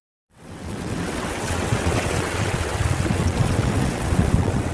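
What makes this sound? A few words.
ocean waves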